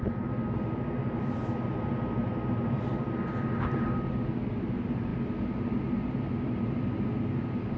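Steady low hum and hiss of background noise, with a faint thin high tone that stops about halfway through.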